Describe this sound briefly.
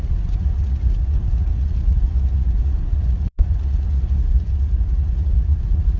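Car driving on a wet road in the rain, heard from inside the cabin: a steady low rumble of engine and tyres with an even hiss of rain and spray.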